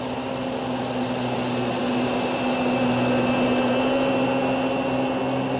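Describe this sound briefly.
Riccar Pizzazz canister vacuum running on max with its powered brush head moving over carpet: a steady motor whine.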